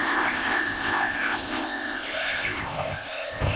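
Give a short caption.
O.S. .50 nitro glow engine and rotor of a radio-controlled helicopter running hard during aerobatic flight, its pitch rising and falling again and again.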